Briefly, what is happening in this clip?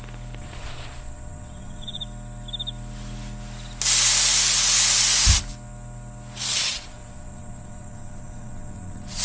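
Aerosol can of silly string spraying.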